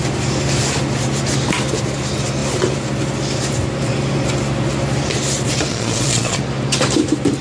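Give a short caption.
A steady low hum, with a few light clicks and rustles of plastic card slabs and foam wrap being handled.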